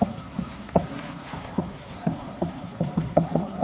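Marker writing on a whiteboard: faint, irregular taps and short strokes as symbols are written, coming faster toward the end.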